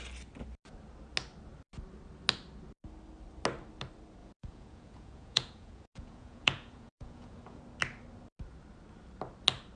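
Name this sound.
diamond painting pen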